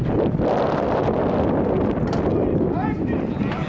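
Wind buffeting the microphone in a steady rumble, with people's voices talking in the background, clearest near the end.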